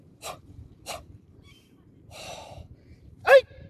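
A martial artist's forceful breathing during a Nanbudo kata: two quick sharp exhalations, a longer breath about two and a half seconds in, then a loud, short kiai shout with falling pitch near the end.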